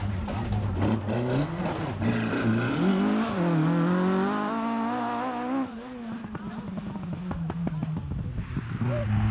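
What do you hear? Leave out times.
Opel Kadett 16V rally car's four-cylinder engine revving hard on a stage, its pitch climbing and falling again several times as it changes gear.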